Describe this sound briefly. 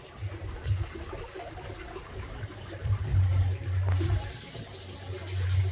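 Small garden-pond waterfall splashing steadily into the pond.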